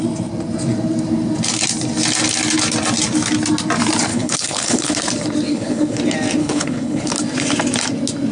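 Crinkling and crackling of a plastic sweet wrapper being handled, from about one and a half seconds in until near the end. Underneath is the steady low rumble of a Class 390 Pendolino electric train running, heard from inside the carriage.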